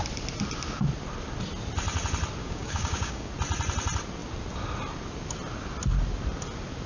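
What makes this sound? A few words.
airsoft gun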